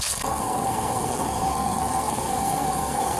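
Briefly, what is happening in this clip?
Small brass camp stove burning steadily under a frying pan of diced pancetta, a constant hiss with a steady hum.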